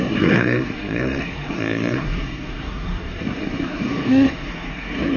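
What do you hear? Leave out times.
2014 KTM 300 XC two-stroke dirt bike engine under way, revving up and down on the throttle.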